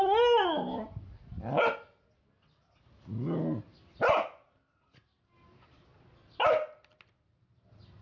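A dog barking at intervals, five calls in all: the first long and wavering in pitch, the rest short sharp barks a second or two apart.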